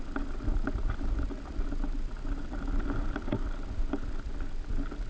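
Muffled underwater creek sound picked up by a submerged camera: a steady low rush of water with a few faint clicks and ticks, the clearest about three and a half seconds in.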